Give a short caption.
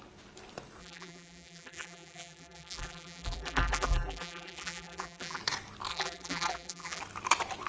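Siberian husky puppy chewing and crunching something dry and brittle, in irregular small crunches.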